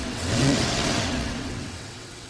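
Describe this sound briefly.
Ford Mustang II engine running at a low idle.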